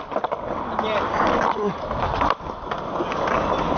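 Skateboard wheels rolling over smooth concrete, with a few sharp knocks from the boards; the loudest knock comes about two and a half seconds in.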